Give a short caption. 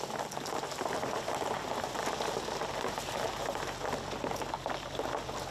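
Boat trailer's tyres rolling slowly over crushed gravel, a dense, irregular crackle and crunch of small stones.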